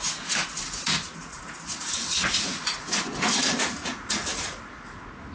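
Steel tape measure drawn out and held along a wall, giving a few sharp clicks and light scrapes of the metal blade, with a quick run of clicks a little after the middle.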